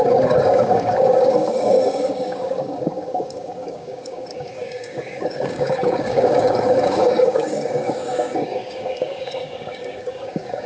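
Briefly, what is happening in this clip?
A scuba diver breathing through a regulator underwater, over a few breaths. Short hisses of inhaled air alternate with longer, louder rushes of exhaled bubbles.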